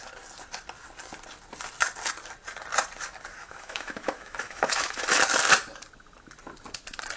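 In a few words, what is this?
snack wrapper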